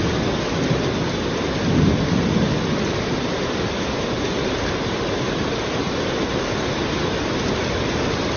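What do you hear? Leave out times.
Heavy rain and thunder.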